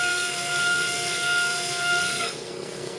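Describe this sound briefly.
Pneumatic mini polisher with a foam pad running at a steady high whine over a hiss of air, buffing painted motorcycle bodywork to clear the polish residue.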